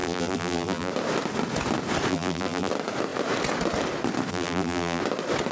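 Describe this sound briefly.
Starmine fireworks barrage: aerial shells bursting in rapid, unbroken succession, a dense stream of booms and crackle with no pause.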